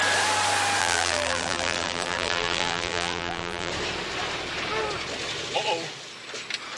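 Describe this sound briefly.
Small single-engine propeller plane's engine droning with a high whine.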